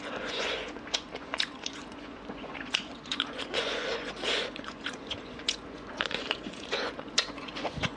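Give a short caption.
A man biting and chewing bone-in pieces of mutton from a mutton curry, with many wet mouth clicks and smacks and some crunching.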